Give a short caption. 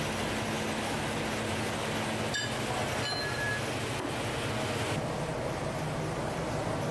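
Steady machinery noise of a drill ship's core-handling deck, a loud even rumble with a low hum.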